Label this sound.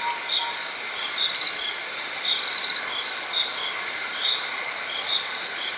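animal calls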